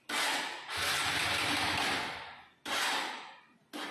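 Motorcycle electric starter cranking the cold engine in three presses, the first about two and a half seconds long and the next two shorter, each starting sharply and fading, without the engine catching. The battery is flat.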